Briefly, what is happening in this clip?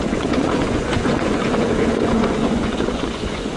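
Wind buffeting the microphone of a mountain bike's action camera during a fast ride, over the rumble and rattle of tyres on a rough dirt trail.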